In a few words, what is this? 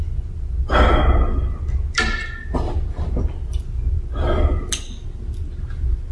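breathing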